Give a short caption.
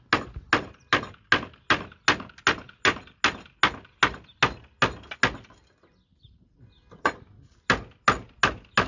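Hammer driving nails into old wooden planks.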